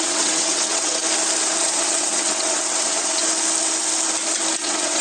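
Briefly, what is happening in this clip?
Street food stall ambience: a steady hiss with a constant low hum under it, and faint voices in the background.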